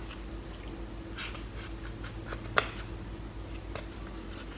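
Plastic spatula scraping pressed eyeshadow out of a makeup palette: faint, scratchy strokes with one sharper click a little past halfway.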